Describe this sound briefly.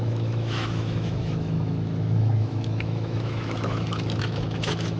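A boat motor running steadily with a low, even hum.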